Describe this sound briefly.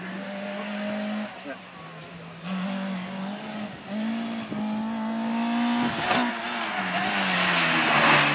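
Opel Astra GSi rally car engine at high revs, getting louder as the car approaches and passes. The pitch drops and climbs in steps as the driver lifts off, brakes and changes gear through the bends, with some tyre noise.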